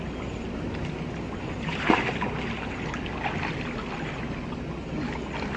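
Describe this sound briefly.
River water sloshing and splashing around people wading and swimming, with a few sharp splashes.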